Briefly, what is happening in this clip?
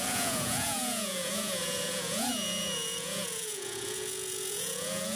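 Whine of an RC aircraft's electric motor in flight, its pitch rising and falling over and over as the throttle changes.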